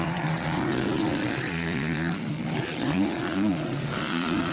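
Motocross motorcycle engines revving, the pitch rising and falling repeatedly as the riders work the throttle on a dirt track.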